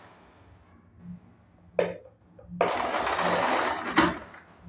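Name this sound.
sewing machine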